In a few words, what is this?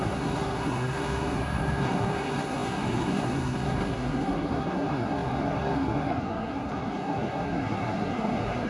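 fire truck horn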